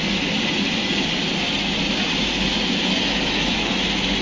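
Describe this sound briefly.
Steady background hum of a large warehouse store, a constant rushing drone with no distinct events.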